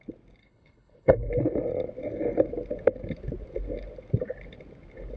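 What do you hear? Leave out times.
Water splashing and gurgling with irregular knocks.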